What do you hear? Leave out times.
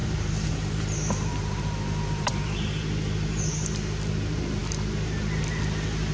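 A steady low engine hum, like a motor vehicle running nearby.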